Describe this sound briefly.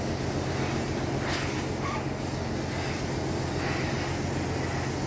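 Steady drone of a ship's engine-room machinery running, a constant low hum with a high hiss over it, and a few faint knocks.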